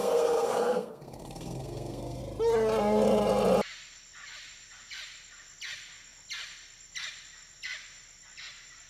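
A deep animal roar, rough at first and ending in a pitched growl, stops suddenly about three and a half seconds in. It is followed by a regular series of short, faint, falling chirps, about one and a half a second, over a thin steady high whine.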